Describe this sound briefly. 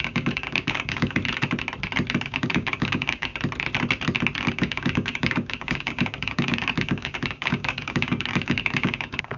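Fast, continuous typing on a mechanical keyboard, a dense stream of keystroke clicks.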